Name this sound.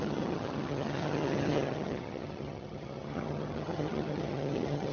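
sea waves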